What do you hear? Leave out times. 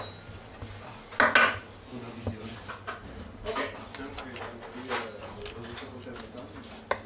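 Kitchen work sounds: scattered knocks, clicks and clatters of a knife and bone-in steaks being handled on a cutting board.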